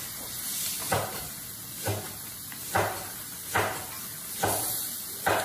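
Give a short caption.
Wooden chopsticks stirring pieces of chicken in a large aluminium wok.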